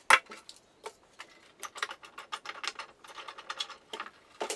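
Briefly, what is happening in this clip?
Metal bar clamps being handled and tightened across a glued-up panel of wood strips: a long irregular run of sharp metallic clicks, clinks and knocks.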